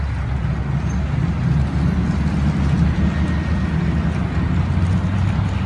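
Fire engine's diesel engine running as the truck pulls away and turns: a low rumble that grows louder about half a second in.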